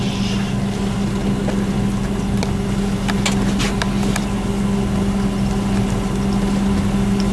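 Game-drive vehicle's engine idling steadily, with a few light clicks near the middle.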